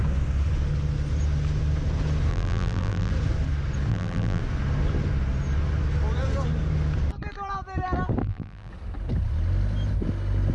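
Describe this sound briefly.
Tata Sumo's engine and tyres on a rough gravel mountain road, heard from inside the cabin as a steady low rumble.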